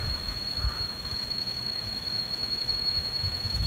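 A faint, steady high-pitched tone held at one pitch over quiet background hiss.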